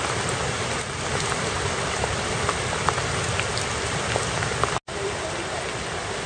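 Heavy rain pouring onto floodwater: a steady hiss with scattered sharp drop hits. The sound breaks off for an instant about five seconds in.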